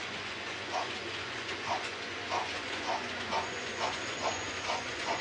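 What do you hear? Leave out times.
Model railway train (a steam locomotive hauling coaches) running on the layout's track. Its wheels click rhythmically.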